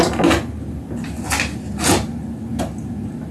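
Handling sounds of tableware and food: two sharp clicks or rustles close together just after the start, then a few fainter ones spaced out over the next few seconds.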